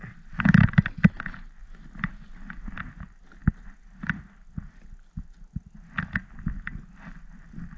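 Rustling, knocks and scattered clicks of a rubber landing net and fishing gear being handled aboard a kayak, loudest in a burst about a second in.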